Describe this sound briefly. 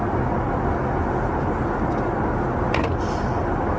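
Steady cabin noise of an Airbus A380 airliner, an even rush with no break.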